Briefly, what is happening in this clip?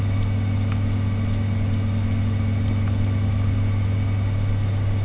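A steady low hum, with a few faint clicks scattered through it.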